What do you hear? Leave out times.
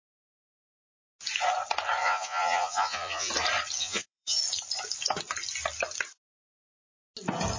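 Tadka of cumin seeds, bay leaves, dried red chillies and chopped green chillies sizzling and crackling in hot oil, stirred with a metal spoon that clinks against the pan.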